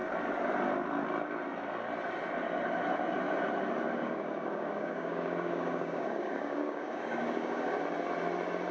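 HO-scale model train running on the layout: a steady mechanical hum with engine-like tones that slide in pitch and rise near the end.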